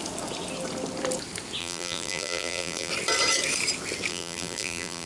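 Coconut oil sizzling and crackling as a nayyappam fritter fries in a deep pan, with steel spoons scraping and clinking against the pan, loudest about three seconds in as the fritter is lifted out and pressed.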